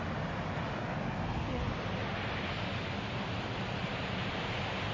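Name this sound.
waterfall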